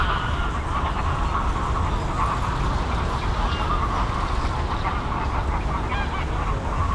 Moorlinse, Sunday afternoon in autumn, many geese gathering at the pond, cyclists and pedestrians passing by, an aircraft, a very loud car at the neary Autobahn, trains and traffic noise
(SD702, Audio Technica BP4025)
Berlin, Germany, 25 October